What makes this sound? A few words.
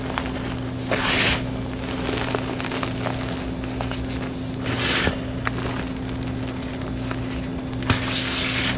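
powder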